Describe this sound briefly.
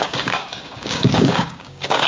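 A man's ragged breathing in distress.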